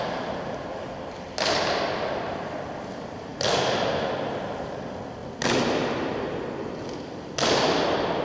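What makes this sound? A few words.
marching footsteps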